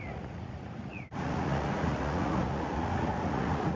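Traffic noise on a rain-wet street, with a short falling chirp repeating about once a second. About a second in it breaks off abruptly and gives way to a louder, steady hiss and rumble.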